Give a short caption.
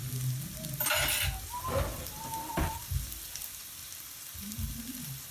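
Meat patties frying in a little sunflower oil in a stainless steel pan, the fat sizzling steadily.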